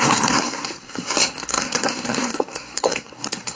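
Plastic wrapping of a pack of baby diaper pants crinkling faintly in irregular rustles and small crackles as it is handled and turned over.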